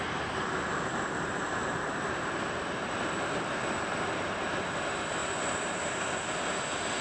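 Airbus A380's four Engine Alliance GP7270 turbofans running as the jet taxis: a steady jet rumble with a thin, high, steady whine over it.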